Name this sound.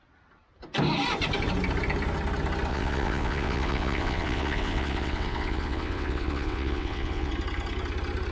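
tractor engine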